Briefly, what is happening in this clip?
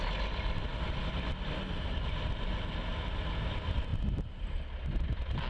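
Mack E6 11.0-litre inline-six diesel engine of a 1986 Mack R688ST truck running steadily with a deep rumble.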